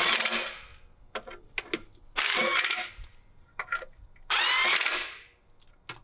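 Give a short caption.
Metal tools and parts clicking and clinking.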